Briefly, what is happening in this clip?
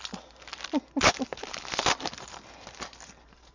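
A foil football-card pack wrapper being torn open and crinkled by hand.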